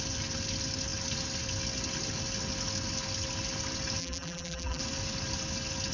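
A boat motor running steadily, a constant hum over a rumble and a steady hiss.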